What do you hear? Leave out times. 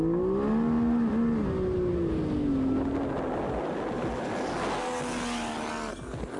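Turbocharged three-cylinder Sea-Doo RXP-X 260 jet ski engine running hard, its pitch climbing and falling several times as the throttle is worked.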